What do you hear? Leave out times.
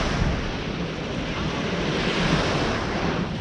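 Small waves washing onto a sandy beach.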